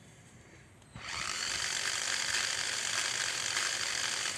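Five Star 5-in-1 combo tool with its angle-grinder head fitted, switched on about a second in and running free at a steady speed for about three and a half seconds, then switched off.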